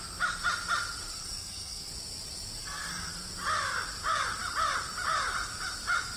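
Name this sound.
crow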